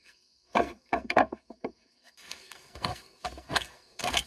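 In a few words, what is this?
hammer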